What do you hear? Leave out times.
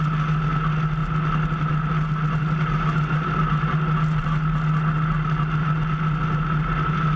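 Motorcycle engine running at a steady cruise, heard from the saddle: an even low drone with a fainter whine above it, holding the same pitch throughout.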